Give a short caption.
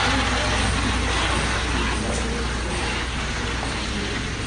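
Service workshop ambience.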